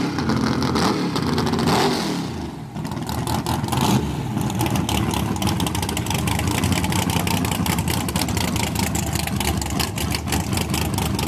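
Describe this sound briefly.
Big-block V8 of a drag-racing Chevrolet S10 pickup idling loudly with a fast, choppy lope.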